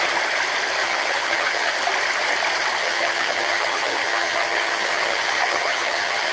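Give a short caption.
Shallow mountain runoff swollen by heavy monsoon rain, rushing fast over pebbles and gravel: a steady, even splashing water sound, mostly high and bright with little low rumble.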